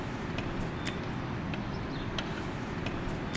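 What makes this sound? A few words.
ambience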